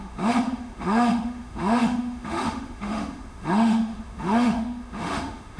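Black (melanistic) jaguar giving its sawing call: a long series of hoarse grunts, each rising and falling in pitch, coming about once every three-quarters of a second.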